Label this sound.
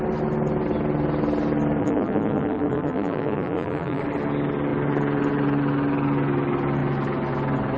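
engine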